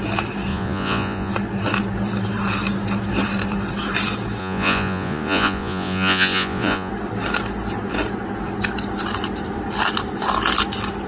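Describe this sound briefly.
Lump charcoal being bitten and chewed.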